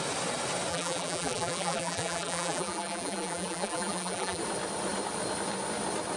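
Steady rushing noise of a helicopter in flight, heard from inside the cabin at an open door, its tone shifting slightly about two and a half seconds in.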